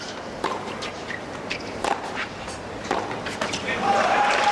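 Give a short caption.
Tennis rally on a hard court.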